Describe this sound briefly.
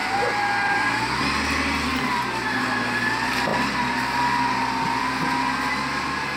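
Diesel engine of a front-end wheel loader running as the machine drives along.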